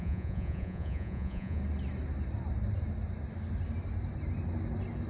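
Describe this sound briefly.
Outdoor open-country ambience: a steady insect drone with a few short falling bird chirps over a constant low rumble.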